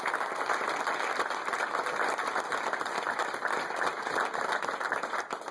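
Audience applauding: dense, steady clapping from many hands that dies away at the very end.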